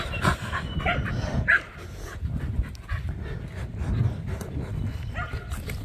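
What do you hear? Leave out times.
A dog barking and yipping in short runs.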